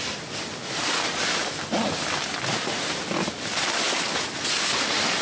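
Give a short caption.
Nylon fabric of a hammock underquilt and its cover rustling as they are handled and tucked, with boots shifting on packed snow.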